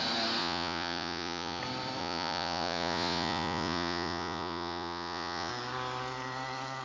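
Small two-stroke pocket bike engines buzzing steadily as the minibikes ride around, the pitch shifting as they pass and change speed.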